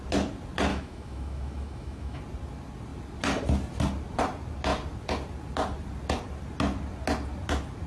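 Sharp light slaps of a cat's paws batting against a person's hand: three quick ones, then a pause, then a steady run of about two a second from about three and a half seconds in.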